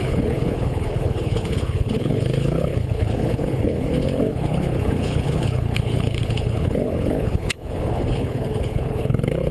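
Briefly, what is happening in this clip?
Dirt bike engine heard up close from the riding bike, running under load with the revs rising and falling over rough trail.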